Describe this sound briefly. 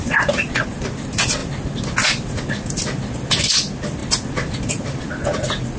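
Cooked shrimp being peeled by hand and eaten: irregular sharp crackles of the shells and wet mouth clicks.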